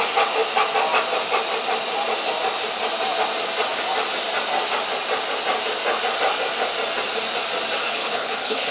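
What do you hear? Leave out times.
SECR P class tank steam locomotive hissing steam as it draws its carriages slowly in, with a fast rhythmic pulsing, growing louder as it approaches.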